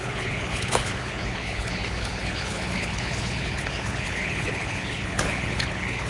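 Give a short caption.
Seam ripper cutting the stitches of a sail slider's webbing strap, with the sailcloth being handled: scattered small clicks and snips over a steady low background hum.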